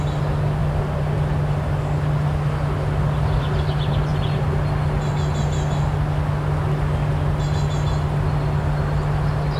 Hurdcott, Winterbourne, UK - 030 Sewage Works drone